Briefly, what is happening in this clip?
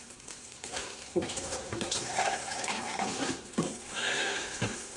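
Beer being wrung out of a head of hair into an empty beer container: small splashes and drips of liquid among scattered taps and clicks of handling.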